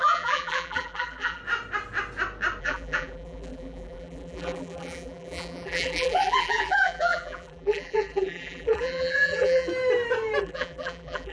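A man and a woman laughing hard: a fast run of laughter that dies away about three seconds in, then laughter picking up again about six seconds in, rising to long, high-pitched laughs near the end.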